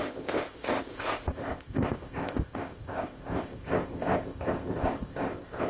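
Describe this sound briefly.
Coconut being scraped on a hand coconut scraper.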